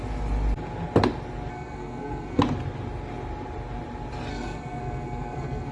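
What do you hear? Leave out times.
Cooking utensil knocking against a frying pan and a metal strainer while caramelized fried bananas are lifted out of the oil. There are four short knocks.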